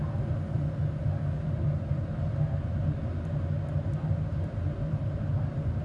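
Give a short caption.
Steady low rumble of a glass hot shop's gas-fired furnace and glory hole burners and their blowers, with a faint steady hum above it.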